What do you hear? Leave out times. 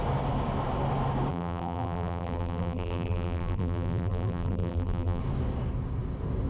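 Steady running noise of an electric passenger train heard from inside the carriage, rolling through a tunnel.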